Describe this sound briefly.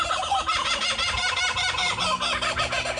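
Laughing kookaburras calling.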